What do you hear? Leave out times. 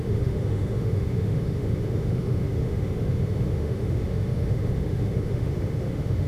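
GoldStar window air conditioner running with a steady low hum.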